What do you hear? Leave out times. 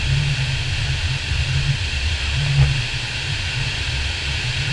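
Dettifoss waterfall.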